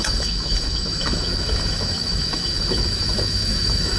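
Insect trilling steadily at one high pitch, with a single sharp click shortly after the start.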